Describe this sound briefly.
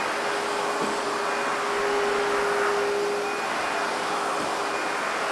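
ProTeam MegaVac backpack vacuum running steadily, sucking air through its wand and floor tool across a hardwood floor: an even rush of air with a steady motor whine.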